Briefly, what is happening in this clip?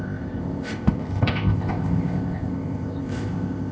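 Lille VAL rubber-tyred automatic metro train running through a tunnel, heard from inside.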